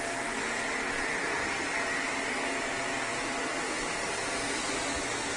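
Shark Apex upright vacuum cleaner running steadily as it is pushed over carpet: a rush of air from the motor with a thin, high whine over it.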